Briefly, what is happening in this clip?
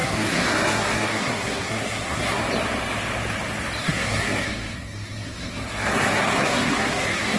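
Small sea waves breaking and washing up a sandy beach.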